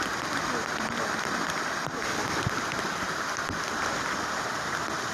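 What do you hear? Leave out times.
Steady light rain hissing.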